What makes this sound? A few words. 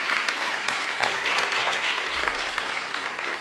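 applause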